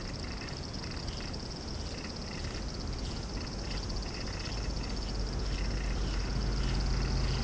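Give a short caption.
A steady, high-pitched chorus of insects.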